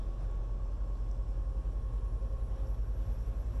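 Cab noise of a semi truck at highway speed: a steady, loud low drone of engine and road rumble, with a faint steady tone riding on top.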